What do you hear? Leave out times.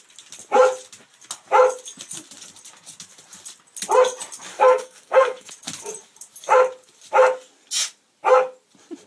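A dog barking in play, about a dozen short, sharp barks in uneven bursts of two or three.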